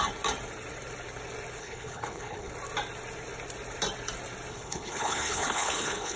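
Chicken, tomato and spices frying in oil in a stainless steel pot with a steady sizzle. A metal spoon clinks against the pot as it is stirred, with two sharp clinks near the start. The sizzle grows louder about four and a half seconds in as the stirring picks up.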